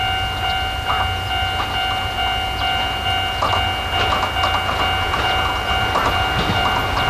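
Distant approach of a yellow Chichibu Railway 1000 series electric train: a low rumble, with faint clicks of wheels on the rails growing more frequent from about halfway in. A steady high tone runs throughout.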